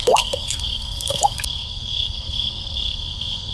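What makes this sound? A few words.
dripping water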